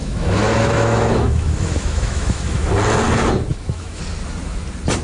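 A yacht's motors in two short bursts about two seconds apart, each a steady hum with hiss lasting about a second, as the boat manoeuvres into a lock. Wind rumbles on the microphone throughout, and there is a sharp click near the end.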